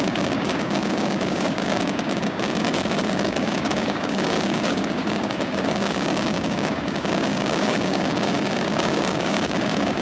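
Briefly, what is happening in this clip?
Professional aerial fireworks display in a dense barrage. Shells and cakes fire and burst so fast that the reports run together into a continuous rumbling roar with crackle.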